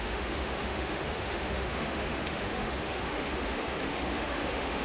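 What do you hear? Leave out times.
Steady rain falling, a continuous hiss with a few sharp drip ticks now and then.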